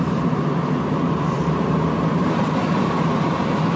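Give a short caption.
Steady engine and road noise of a car heard from inside its cabin while driving, a continuous low hum with tyre rush.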